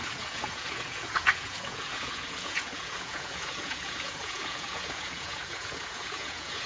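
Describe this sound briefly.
Steady trickle of running water, with a few faint clicks and knocks over it.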